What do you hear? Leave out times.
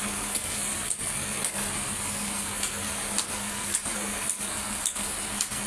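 Toyota forklift engine running steadily as it holds a heavy log, a steady hum with frequent light knocks over it.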